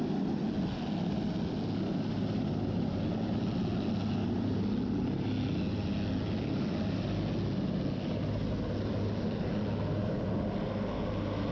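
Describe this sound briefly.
Sikorsky S-61 helicopter running on the ground with its rotors turning, its twin turboshaft engines and rotor making a steady, loud, low drone.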